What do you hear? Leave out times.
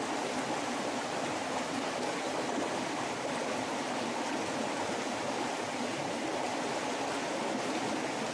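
Steady rush of flowing stream water.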